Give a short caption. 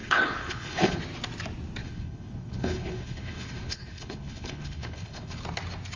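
Irregular small clicks, clinks and knocks of hands working a Polaris Big Boss 6x6 ATV's carburetor loose: the choke is taken out and the carb worked off its mount.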